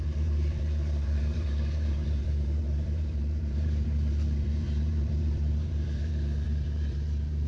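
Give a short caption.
Passenger train of LHB coaches rolling past on electrified track: a steady rumble and clatter of wheels on the rails.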